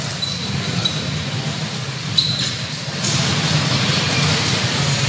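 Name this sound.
marker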